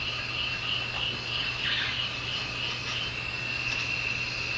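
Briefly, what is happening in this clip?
Insects chirping in a documentary's natural ambience.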